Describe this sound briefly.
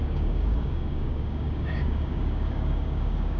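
Freightliner Cascadia semi truck's diesel engine running at low speed, a steady low drone heard from inside the cab.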